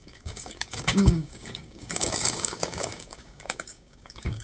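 Crinkly chip bag rustling and crackling as it is handled, in scattered short bursts with a longer rustle about two and a half seconds in, over the crunch of a chip being chewed. A brief voiced sound, like a short hum, comes a little under one and a half seconds in.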